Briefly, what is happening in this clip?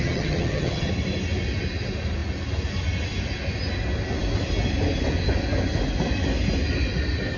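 Freight cars of a long mixed manifest train rolling slowly past: tank cars, gondolas and covered hoppers, their steel wheels making a steady rumble and clatter on the rails.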